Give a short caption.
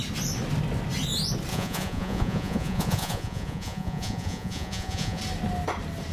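Stockholm A35 tram running and slowing down, a steady low rumble from the running gear with scattered clicks and rattles.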